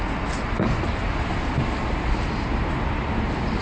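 Low, steady outdoor background noise, with one short click about a second in.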